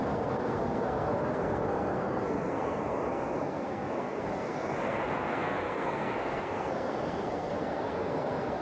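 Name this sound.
surf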